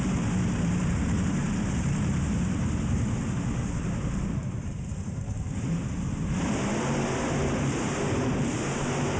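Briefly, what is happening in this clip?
Monster truck engine revving hard and loud on a wheelie run.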